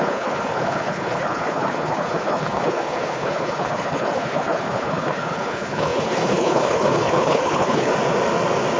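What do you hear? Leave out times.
Blowtorch flame running steadily against a block of dry ice.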